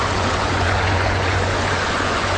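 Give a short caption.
Shallow river current flowing steadily over a rocky bed: an even rushing with a low rumble underneath.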